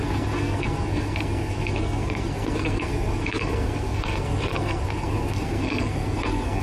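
Close-up eating sounds of a person chewing a mouthful of fried rice: soft, irregular wet clicks and smacks, about two a second, over a steady low hum.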